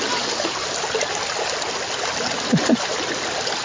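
A shallow stream running steadily over stones and mud, with two brief sharp sounds in quick succession about three seconds in.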